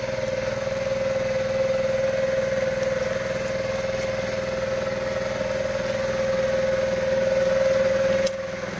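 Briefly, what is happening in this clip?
A small engine running steadily at constant speed: an even, unbroken hum that holds one pitch.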